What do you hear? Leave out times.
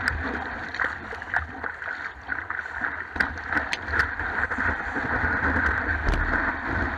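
Surf whitewater rushing around a surfboard as it rides broken waves, heard from a camera on the board's nose, with several sharp splashes of water against the camera.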